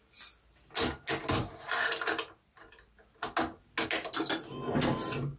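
Badminton racket being strung on a stringing machine: a run of sharp clicks and snaps with short scraping stretches as the BG80 string is pulled and the machine is worked.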